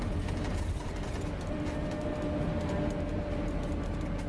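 Cabin noise of a Scania N250UD Enviro 400 MMC double-decker bus on the move: a steady low rumble of engine and road with light clicks and rattles. A constant whine sits over it, sinking slightly near the end, with the air-conditioning unit drowning out much of the engine.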